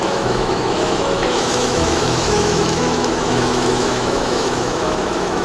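Scrambling eggs and butter-fried pieces of brain sizzling steadily in a cast-iron skillet while a silicone spatula stirs them through.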